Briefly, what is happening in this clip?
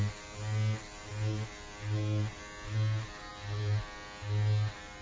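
Electric hair clippers buzzing.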